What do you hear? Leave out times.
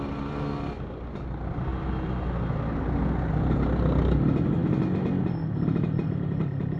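Motorcycle engine running while riding, with road and wind noise on the helmet microphone.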